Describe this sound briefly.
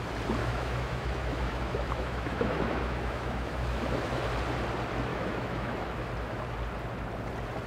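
Small waves washing in over a shallow sandy beach on an incoming tide.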